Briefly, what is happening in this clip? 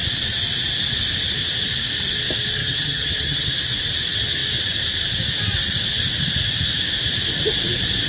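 Steady, high-pitched chorus of forest insects.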